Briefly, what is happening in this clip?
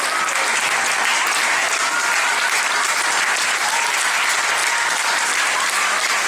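Theatre audience applauding, dense steady clapping throughout the curtain call.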